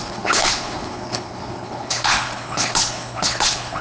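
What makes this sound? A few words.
airsoft gun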